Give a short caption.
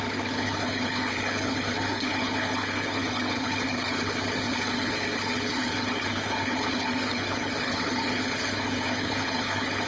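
Wood lathe running with a steady hum while a gouge cuts green pear wood turning on it, throwing shavings.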